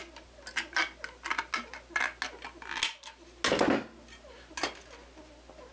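Tin snips cutting thin sheet-metal roof flashing: a run of short, sharp metallic snips and clicks, with the loudest cluster about four seconds in.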